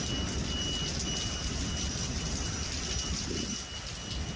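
Heavy rain pouring down onto wet pavement and parked vehicles, a dense steady hiss with a low rumble beneath it.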